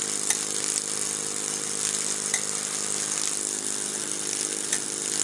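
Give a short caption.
Miniature Lutz Hielscher live-steam engine running steadily while it drives its small dyno and trip hammers.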